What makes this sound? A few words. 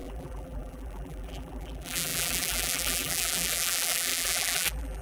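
knife chopping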